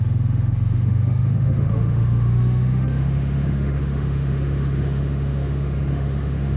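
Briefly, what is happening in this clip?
Polaris side-by-side utility vehicle's engine running, pulsing evenly at idle.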